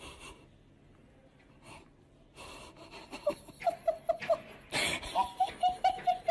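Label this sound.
voice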